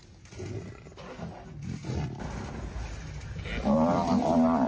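Wild animal cries during a lion attack on a Cape buffalo calf: low rough growling, then a loud, wavering, strongly pitched bawl from about four seconds in.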